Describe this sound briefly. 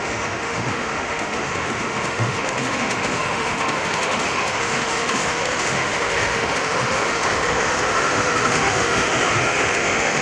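O scale model trains running on the layout's track.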